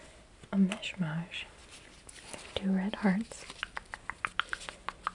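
Two short soft vocal murmurs, then a quick run of light taps, about six a second, of long fingernails on a small red heart-shaped trinket.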